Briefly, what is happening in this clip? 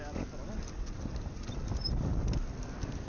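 Trials motorcycle ridden slowly over rough, stony grass, its engine running at low revs under irregular knocks and rattles as the bike jolts over bumps.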